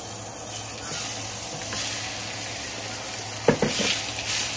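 Raw seasoned chicken breast cubes sizzling as they hit hot olive oil in a skillet, the sizzle growing as more chicken goes in. A few quick knocks of the spatula against the pan a little before the end.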